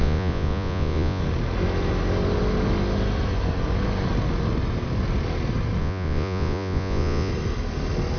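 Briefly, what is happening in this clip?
Off-road motorcycle engine running steadily as the bike is ridden. Its pitch rises and falls with the throttle under a heavy rushing noise.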